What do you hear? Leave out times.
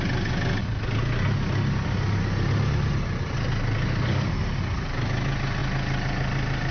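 Compact tractor engine running steadily under load.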